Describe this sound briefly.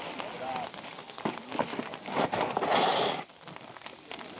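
Steady rain hiss with people's voices talking now and then in the background.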